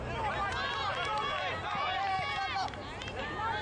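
Spectators on a soccer sideline shouting and calling out, several raised voices overlapping without clear words.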